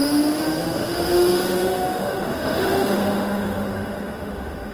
Sound effects > Vehicles
Sound of a tram moving. Tram engine humming. This sample was recorded in Tampere, Finland during early winter (wet roads). Device used for recording was iPhone SE 2020. Sample might contain wind or other distant background noise. This recording was done for an audio processing assignment.